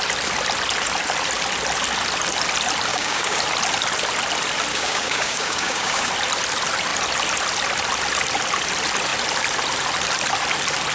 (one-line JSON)
{"title": "Austin, TX, USA - Mansion Runoff Springs", "date": "2015-08-02 19:36:00", "description": "Recorded in a spring cove on the Lower Colorado River (Town Lake) with a Marantz PMD661 and a DPA4060 [mono]", "latitude": "30.28", "longitude": "-97.78", "altitude": "171", "timezone": "America/Chicago"}